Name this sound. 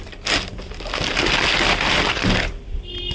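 plastic bag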